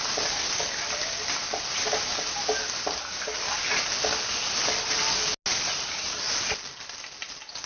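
Hot oil sizzling in a nonstick kadai as cumin seeds, a bay leaf and green chillies fry for a tadka (tempering), while a wooden spatula stirs and scrapes the pan. The sizzle cuts out for an instant about five and a half seconds in, then goes on more quietly once the stirring stops.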